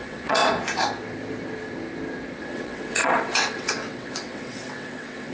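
A metal spoon clinking against a white ceramic casserole dish while basting chicken with the pan juices: a sharp clink about half a second in, then several lighter clinks around the middle.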